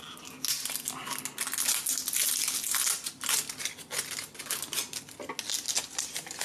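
AA batteries being handled and fitted into a Tascam DR-22WL handheld recorder's battery compartment. A sharp plastic click comes about half a second in, then a stretch of crinkly rustling and quick small clicks and scrapes.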